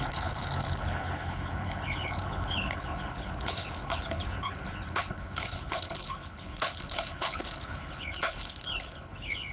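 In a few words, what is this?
air gun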